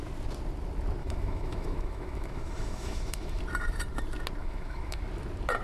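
Wind buffeting the microphone, a heavy steady low rumble, with a few sharp clicks scattered through it.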